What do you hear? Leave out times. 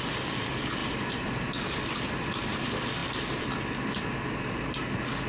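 Plastic-gloved hands handling sauced sea snails on a scallop shell: wet squishing and scattered small clicks of shell over a steady hiss.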